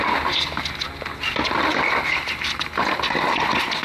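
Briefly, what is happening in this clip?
Tennis rally on a hard court.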